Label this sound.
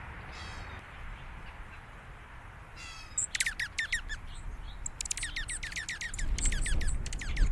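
junco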